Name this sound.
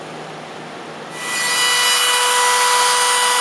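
router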